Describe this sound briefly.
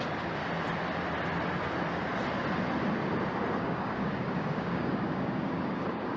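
Jet airliner engines at a distance: a steady roar.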